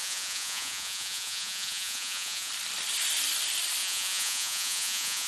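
Pieces of snakehead fish sizzling as they fry in hot oil in a pan; the sizzle gets louder about halfway through.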